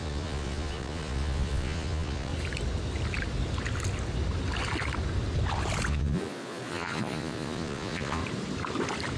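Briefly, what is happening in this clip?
Shallow seawater lapping and splashing in small, irregular splashes.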